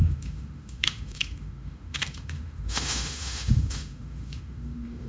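Crushed candy crumbs being crumbled between fingers and dropped onto soft chocolate paste in a plastic tray: a few faint scattered clicks and small crunches, with a dull knock a little before three and a half seconds in.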